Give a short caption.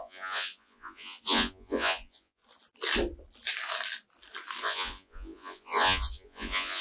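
Hands mixing a wet, seed-laden bread dough of soaked flaxseed, oats and sesame with flour in a glass bowl.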